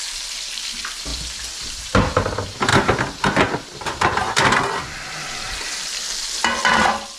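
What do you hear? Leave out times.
Flour-dredged smelts deep-frying in vegetable oil: a steady, high bubbling sizzle, with a wire spider strainer stirring and swirling the oil.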